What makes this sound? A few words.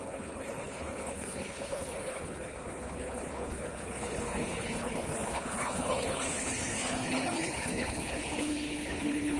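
truck engine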